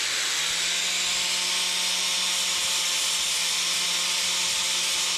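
Electric angle grinder switching on and spinning up, then running steadily as its abrasive disc grinds the steel hatchet head to reshape it.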